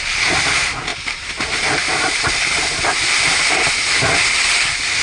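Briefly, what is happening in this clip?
Snowboard sliding and carving over snow: a hiss of the board's base and edges on the snow that swells and fades with the turns.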